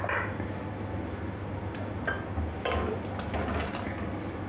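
A spatula stirring in a steel pot of milk and sevai, giving a few faint scrapes and clinks against the pot, with a sharper knock near the end.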